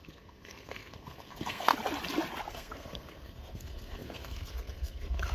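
Shallow water splashing and washing over rocks, with one sharp splash about two seconds in.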